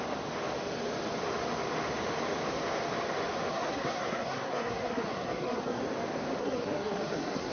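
Shelled corn pouring from a gravity wagon's chute onto the steel grate of a grain dump pit: a steady, loud rushing rattle of kernels.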